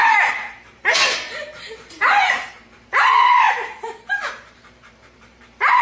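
A husky screaming in short, human-like yowls, about six of them with brief pauses between, as a frightened dog protests at being led from a grooming tub on a leash.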